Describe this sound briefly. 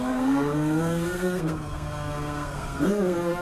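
A 1993 Honda CR125's two-stroke single-cylinder engine revving hard under full acceleration. Its pitch climbs, drops back and climbs again a few times as the throttle is worked.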